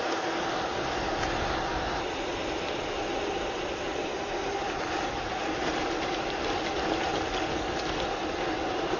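Bicycle tyres rolling on asphalt, a steady hum with two held tones, with wind rumbling on the microphone and a few faint clicks.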